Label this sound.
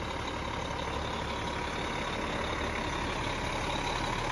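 fire engine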